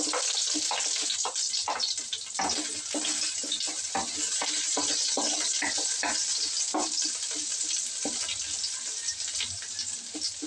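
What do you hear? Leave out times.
Chopped garlic sizzling and crackling in hot oil in a wok, starting suddenly as it goes in and easing off gradually.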